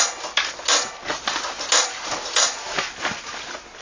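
Piezo igniter on a Mr. Heater portable propane heater being pressed repeatedly to light it: about five sharp clicks, roughly one a second, the last one fainter.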